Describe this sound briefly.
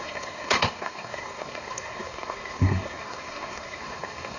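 Potato patties (maakouda) deep-frying in oil in a pan, a steady bubbling crackle.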